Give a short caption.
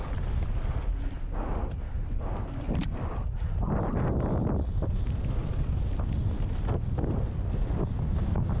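Heavy wind buffeting on the microphone of a dirt bike ridden hard in an enduro race, with the bike's noise surging irregularly underneath.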